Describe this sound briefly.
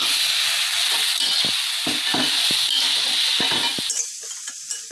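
Water spinach, bean sprouts and noodles sizzling as they are stir-fried in a metal wok, with a metal spatula scraping and knocking against the pan.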